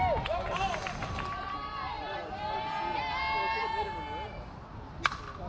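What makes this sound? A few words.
cheering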